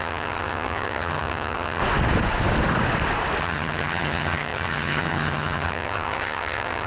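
Sea surf washing steadily on the shore, an even hiss of water, with a low rumble of wind on the microphone swelling about two to three seconds in.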